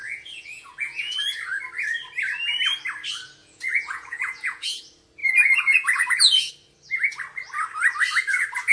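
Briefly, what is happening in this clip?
White-rumped shama (murai batu) singing.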